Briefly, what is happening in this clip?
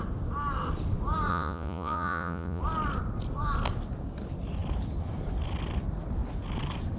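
Black stray cat purring steadily while its head is stroked.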